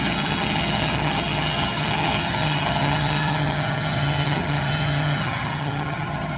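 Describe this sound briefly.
Engine of a 2007 Terramite T7 compact tractor-loader-backhoe running steadily as the machine drives along.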